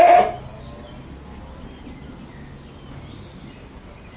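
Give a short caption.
Goat bleating.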